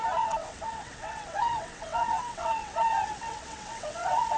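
A large flock of whooper swans calling: many short, overlapping honks that repeat without a break.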